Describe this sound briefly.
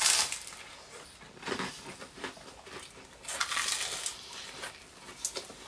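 Eating sounds close to the microphone: crisp garlic bread being bitten, torn and chewed, in a few short crunchy, crinkly bursts.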